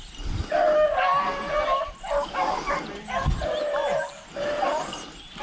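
Rabbit-hunting dogs yelping and baying in a string of drawn-out, high cries, some bending in pitch, with short gaps between them. A short low thump comes about halfway through.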